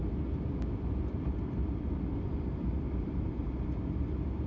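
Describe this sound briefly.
Airbus A320 cabin noise heard from a window seat beside the wing during descent: a steady, deep roar of engines and airflow, with a faint steady hum above it.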